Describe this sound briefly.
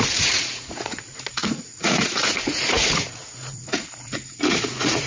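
Oil palm being harvested with a long-pole sickle (egrek): repeated cracking, scraping and rustling of dry palm fronds as they are hooked and cut, with several heavy thumps of cut fronds and fruit falling to the ground.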